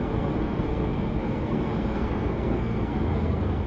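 Motorcycle engine running steadily while riding, mixed with wind rumbling over the microphone.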